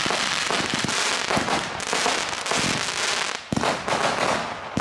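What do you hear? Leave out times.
Blackboxx Mega Vulkan crackling fountain spraying with a dense, continuous hiss full of crackles.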